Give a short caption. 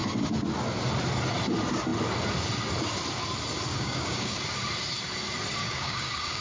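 Loaded coal hopper cars rolling past on curved track: a steady rumble of steel wheels on the rails with scattered clanks and a thin high-pitched wheel squeal on the curve.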